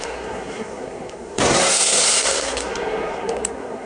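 An aerial firework bursts with a single sharp bang about one and a half seconds in, then its sound dies away slowly over the following seconds, with a few faint crackles near the end.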